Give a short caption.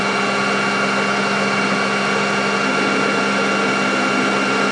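Metal lathe running steadily, turning a large metal disc with a cutting tool against its face: a constant hum and whine of the motor and gearing.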